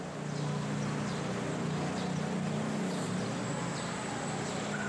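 A motor running steadily: a low hum with a hiss over it, getting slightly louder about half a second in.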